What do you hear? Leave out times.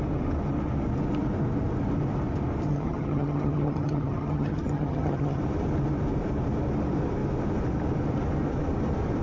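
A car driving at steady speed.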